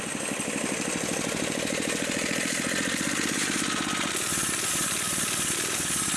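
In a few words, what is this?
mini bike engine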